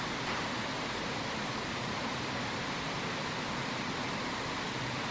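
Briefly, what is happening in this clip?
Steady, even hiss of noise at constant loudness, with no distinct events in it.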